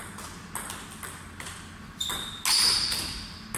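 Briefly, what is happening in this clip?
Table tennis ball clicking off the bats and the table, many bounces carrying a short high ping. The clicks come in two clusters of quick exchanges.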